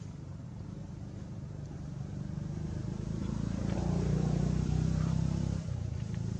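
A motor vehicle engine running with a low, steady hum. It grows louder over a few seconds and then drops off sharply about six seconds in.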